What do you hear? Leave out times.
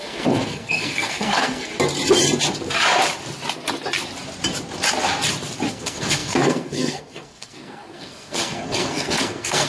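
Steel bricklaying trowel scraping mortar and knocking against hollow clay bricks as they are laid: irregular metallic scrapes and clinks, with several louder taps.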